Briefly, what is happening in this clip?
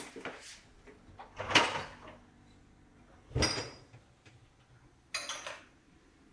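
A series of sharp clinks and knocks from glassware (drinking glasses and glass measuring cups) being set down on the shelves of a kitchen cabinet, some clinks ringing briefly.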